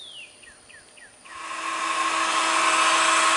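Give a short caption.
Electric heat gun blowing hot air onto the molten pine-rosin pitch in a strainer.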